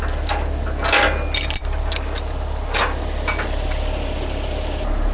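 A few sharp metal clinks and knocks from tow rigging hardware, a hook and strap at a pickup's front tow point, being handled, over a steady low rumble.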